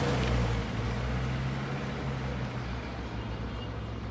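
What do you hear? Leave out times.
A motor vehicle passing close by.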